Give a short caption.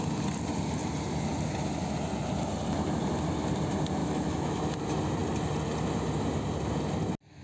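Hind Agri Power CropMaster combine harvester running while cutting standing wheat: a loud, steady engine and machinery noise.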